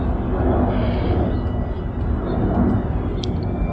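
Outdoor background noise: a steady low rumble with a few faint brief ticks.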